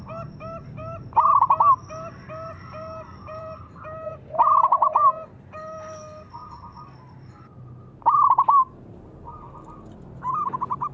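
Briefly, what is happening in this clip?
Zebra dove (perkutut) cooing.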